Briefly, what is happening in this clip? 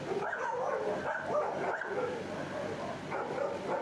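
Dogs barking and yipping in a shelter kennel block, an almost unbroken din of overlapping calls over a steady low hum.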